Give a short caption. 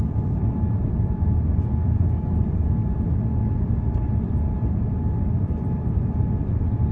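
Airliner cabin noise during descent: a steady low rumble of engines and airflow.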